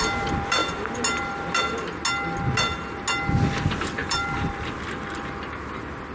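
Level crossing warning bell striking about twice a second while the barriers lower. The bell stops about four and a half seconds in, once the barriers are down.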